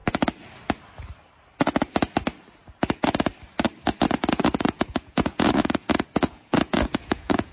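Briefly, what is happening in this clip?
Aerial firework shells bursting: a single loud burst with a fading crackle, a few more bursts.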